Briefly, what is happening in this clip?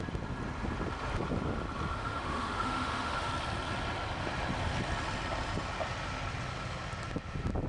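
KiHa 52 diesel railcar moving off past the platform, its diesel engine running with a steady low rumble.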